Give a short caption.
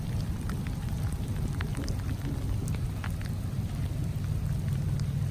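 Steady rushing noise of rain and runoff floodwater flowing across a gravel road and along a ditch, with scattered small ticks of drops.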